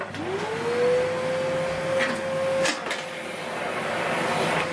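Hoover Whirlwind bagless cylinder vacuum cleaner switched on: its motor whine climbs in pitch over about a second, then holds steady over a rush of suction air. A few short knocks sound about halfway through.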